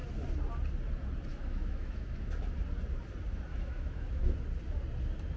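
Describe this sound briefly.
Street ambience: a steady low rumble of traffic.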